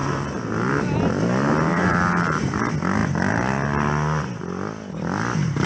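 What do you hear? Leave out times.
Dirt bike engine revving up and down over and over as the bike slides around in tight circles on loose dirt.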